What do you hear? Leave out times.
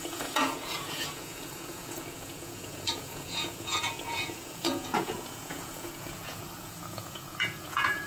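Urad dal and onion vadagam frying in oil: a faint steady sizzle, with a metal slotted spoon clinking against the pan a handful of times as the pieces are stirred and lifted out.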